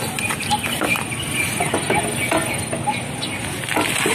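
A few light, scattered clicks and knocks of a coilover shock absorber being handled and offered up to a scooter's rear mounting, the sharpest about halfway through.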